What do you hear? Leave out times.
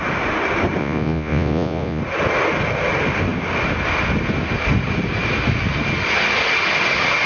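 Airbus A320 jet engines on low approach.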